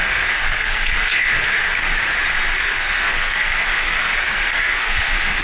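Steady hiss of a recording's background noise, with a few faint clicks scattered through it.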